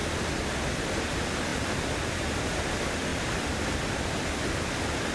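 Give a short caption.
Ladybower Reservoir's bellmouth overflow spillway at full flood, the full reservoir pouring over the rim and down the shaft in a steady rush of falling water.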